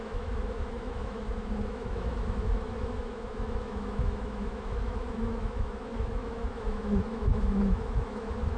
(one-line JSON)
{"title": "Langel, Köln, Deutschland - Bienen Ende März / Bees at the end of march", "date": "2014-03-29 12:00:00", "description": "Noch eine Aufnahme der Bienen.\nOne more Recording of the bees.", "latitude": "50.84", "longitude": "7.00", "timezone": "Europe/Berlin"}